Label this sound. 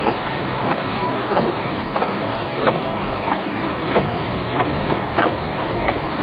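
car interior ticking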